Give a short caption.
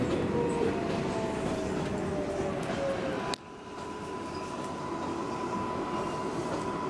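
R142A subway train running on the elevated line, heard from inside the car.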